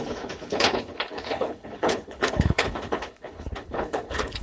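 Small hailstones striking a van's roof and windshield, heard from inside the cabin: a dense, irregular run of sharp clicks and taps, with a louder dull thump about two seconds in.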